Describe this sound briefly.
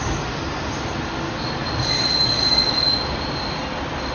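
A train moving through a station.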